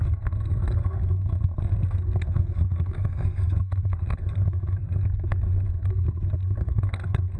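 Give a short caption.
Mountain bike riding fast down a dirt trail: a steady rush of wind buffeting the camera microphone, with the bike rattling and knocking over the rough ground.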